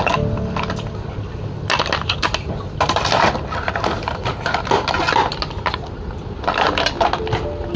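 Boiled snails being spooned out of a metal pot onto a plate: their shells click and clatter against the plate, the spoon and the pot in several quick clusters.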